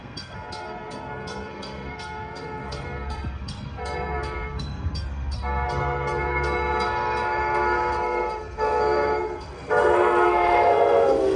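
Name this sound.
train horn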